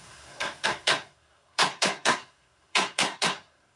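Handheld chiropractic adjusting instrument firing sharp clicks in bursts of three, about four clicks a second, with three bursts a little over a second apart.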